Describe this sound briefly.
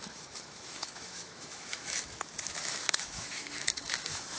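Rustling and crackling of grass, dry stems and soil as weeds are worked loose and pulled out, with scattered sharp snaps and clicks.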